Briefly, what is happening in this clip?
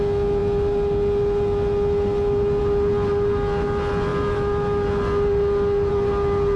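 Kawasaki ZX-25R's 250 cc inline-four engine through an SC-Project exhaust, held at high revs in a steady highway cruise.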